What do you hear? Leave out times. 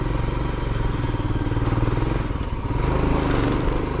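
Motorcycle engine running steadily while the bike is ridden along the road, a low, rapidly pulsing engine note heard from on the bike.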